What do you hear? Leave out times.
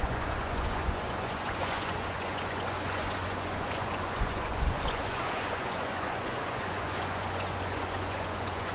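Steady rushing of the St. Clair River's current along the shore, over a low steady hum.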